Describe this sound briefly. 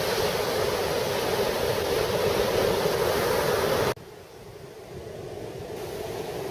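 Surf breaking and washing up a black sand beach, the rush of the waves surging louder and fading back several times.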